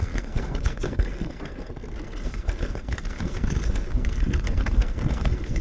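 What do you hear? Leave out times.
Enduro e-mountain bike running down a rough trail: tyres crunching and clattering over loose rock and gravel, with many small knocks and rattles and a heavy low rumble throughout.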